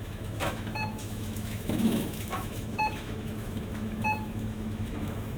Neukölln, Berlin, Deutschland - bio company supermarket
ambience within the Bio Company eco supermarket
(Sennheiser Ambeo Headset, ifon SE)
Berlin, Germany, 25 February 2021